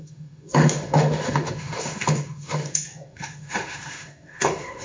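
Rustling, clicks and light knocks of unboxing packaging being handled: a plastic-bagged USB cable set back into the cardboard box tray. The sharpest knocks come about half a second in, with more handling noise after, over a faint low hum.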